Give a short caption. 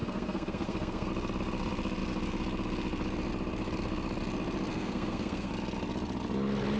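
Tandem paramotor's engine and propeller running at a steady low throttle.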